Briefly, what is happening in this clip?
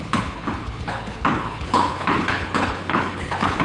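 Tennis ball volleyed against a wall in a fast rally.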